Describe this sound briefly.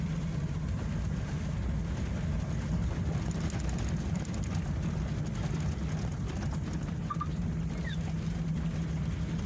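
Engine of a moving vehicle running at a steady pace, with a constant low hum under rumbling road and wind noise, heard from on board.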